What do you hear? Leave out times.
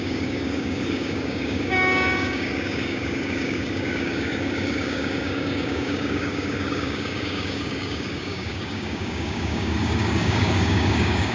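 Diesel locomotive engine running.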